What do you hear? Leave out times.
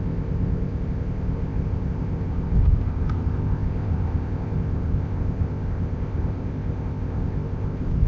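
Car driving at road speed, heard from inside the cabin: a steady low rumble of tyres and engine, with a few brief low thumps.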